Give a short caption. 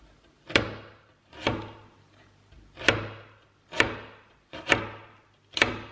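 Knife slicing a radish thinly on a cutting board.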